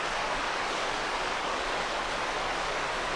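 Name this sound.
river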